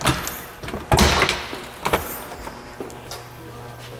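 A metal side compartment door on an ambulance body being unlatched and swung open: a few sharp clicks, the loudest a clack a little over a second in.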